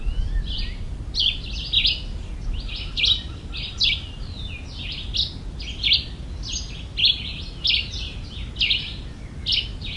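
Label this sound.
animal calls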